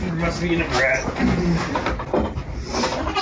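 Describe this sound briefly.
Nigerian Dwarf goats bleating several times.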